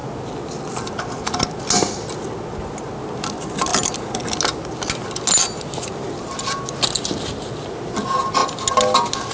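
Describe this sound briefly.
Irregular sharp metallic clicks and clinks of pliers against small steel brake hardware as the parking brake shoe's hold-down pin and clip are worked into place on the backing plate.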